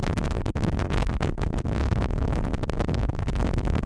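Hurricane wind buffeting the microphone in a loud, uneven rumbling roar, over the noise of heavy breaking surf.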